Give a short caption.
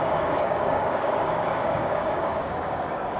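Heavy rain pouring down in a steady rush.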